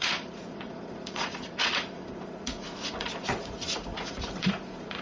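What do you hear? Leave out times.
A shiba inu puppy playing alone with a hard chew bone on a wooden floor.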